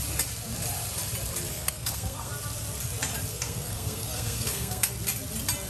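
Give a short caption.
Wagyu fillet and vegetables (bean sprouts, cabbage, green onion) sizzling on a steel teppanyaki griddle, with metal spatulas clicking and scraping on the steel as the vegetables are tossed. A steady low hum runs underneath.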